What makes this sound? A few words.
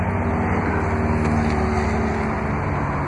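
car engine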